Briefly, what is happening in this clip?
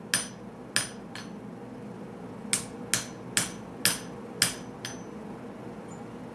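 Hammer blows on a red-hot pattern-welded Damascus blade (1084 and 15N20 steel) on an anvil.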